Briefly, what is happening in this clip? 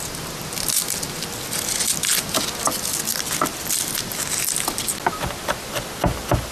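Scattered taps and knocks.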